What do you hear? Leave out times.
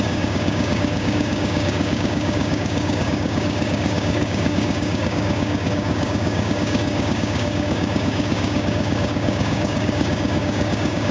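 GE AC4400CW diesel locomotive's 16-cylinder GE 7FDL engine working hard under heavy load, hauling a double-stack train: a loud, steady exhaust drone with a fast throb.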